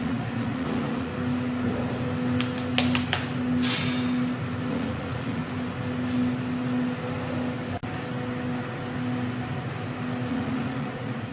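Steady electric hum of a fan, with one constant mid-pitched tone, and a few sharp clicks about three and four seconds in.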